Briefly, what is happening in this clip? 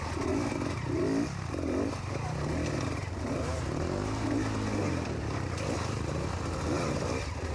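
Enduro dirt bike engine running hard on a rocky trail, the throttle opening and closing in repeated surges.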